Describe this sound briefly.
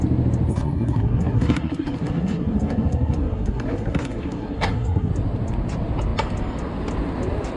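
Street traffic heard from a moving bicycle: a car engine running close by, over rolling road noise.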